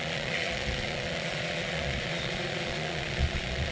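Steady machine hum over a hiss, with a few low bumps about three and a half seconds in.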